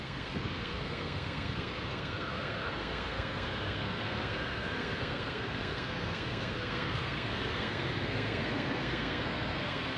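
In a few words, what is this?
traffic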